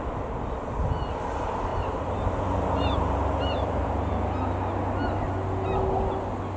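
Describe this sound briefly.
Jabiru UL-450 light aircraft's single piston engine and propeller droning steadily overhead.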